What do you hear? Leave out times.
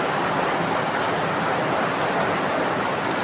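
Heavy rain falling steadily: an even hiss of countless drops with faint scattered ticks of single drops, without change throughout.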